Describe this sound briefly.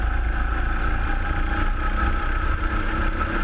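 Sodi RX7 rental go-kart engine running at full throttle, its pitch rising and falling as the kart accelerates out of corners and slows into them.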